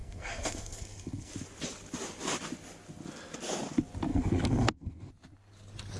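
Boots walking through old snow and dry grass and leaf litter: irregular crunching steps that pause about four and a half seconds in.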